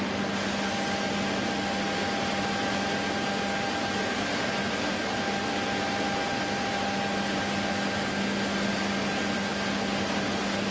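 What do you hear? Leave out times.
Macmazza TS 70 horizontal beam saw running.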